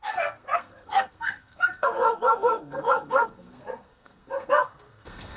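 Puppies and young dogs barking and yipping in a quick run of short, high-pitched barks that stops about four and a half seconds in.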